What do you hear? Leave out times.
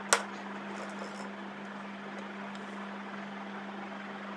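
Scattered sharp plastic clicks and taps from a phone tripod's pan head and phone holder being handled and adjusted.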